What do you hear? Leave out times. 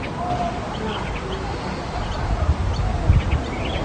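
Farmyard chickens clucking among the scattered chirps and short calls of various small birds, over a steady low rumble.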